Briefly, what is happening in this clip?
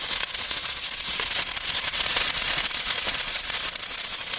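Old Moog Nico colour sparklers burning with a steady, high hissing crackle, the odd crackling that these old sparklers are known for.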